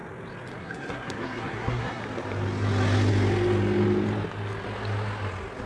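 A motor vehicle passing by: a low engine hum and a rush of noise that swells to a peak about halfway through, then fades away.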